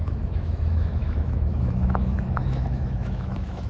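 Low, steady outdoor background rumble with a faint hum, and a couple of faint short ticks about two seconds in.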